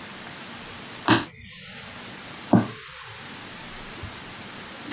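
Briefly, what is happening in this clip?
Computer mouse clicking: about eight sharp clicks spaced irregularly, some in quick pairs, over a faint steady hiss.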